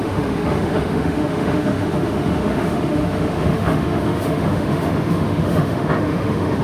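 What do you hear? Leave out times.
Indesit IDC8T3 condenser tumble dryer running mid-cycle: a steady motor and fan hum as the drum turns, with a few faint scattered clicks.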